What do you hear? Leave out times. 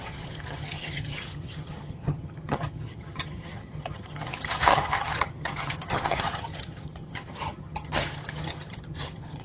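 A sealed cardboard box of trading cards is torn open and its foil card packs are ripped and crinkled open.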